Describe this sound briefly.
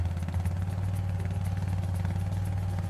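Can-Am ATV engine running steadily at low revs as the quad crawls slowly over rough forest ground.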